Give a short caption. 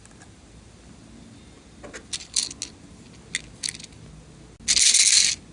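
Small plastic toy stationery handled by hand: scattered clicks and taps of plastic parts, with short rustling scrapes.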